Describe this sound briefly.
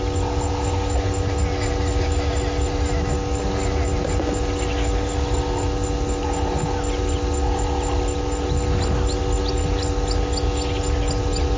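Steady electrical mains hum in the audio feed over a low rumble, with a fast, faint high ticking, a few faint high chirps and a few sharp clicks.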